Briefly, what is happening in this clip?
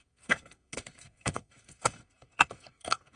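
Pieces of scrap wood knocking and clattering as they are picked by hand from a pile.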